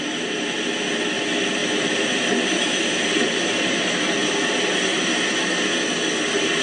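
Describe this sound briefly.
N-scale model freight train running along the track.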